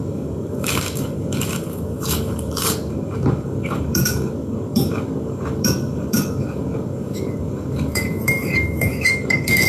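A metal fork clinking and scraping on a ceramic dinner plate in a dozen or so sharp, irregular strikes, over a steady low hum. A thin high tone sounds briefly about eight and a half to nine and a half seconds in.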